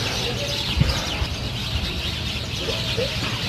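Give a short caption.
Birds chirping, with a few short calls, over splashing from fish being handled in a net in shallow water.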